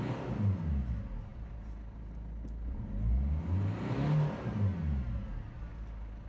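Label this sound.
diesel engine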